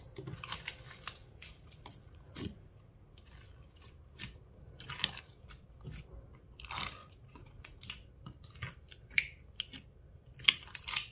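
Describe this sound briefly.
Hands kneading and pressing a large mass of foam-bead slime, giving irregular wet squishing with sticky crackles and pops, some louder than others.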